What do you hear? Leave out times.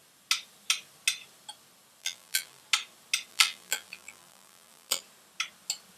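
A utensil clinking against a glass baking dish as a quinoa salad is stirred.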